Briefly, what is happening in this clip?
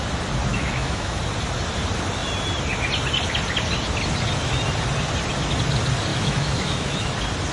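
Open-country outdoor ambience: a steady low rumble and hiss.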